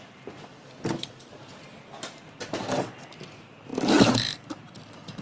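A cardboard parts box and its packaging being handled and opened: a few light knocks and clicks, then a louder brief rustle of packaging about four seconds in.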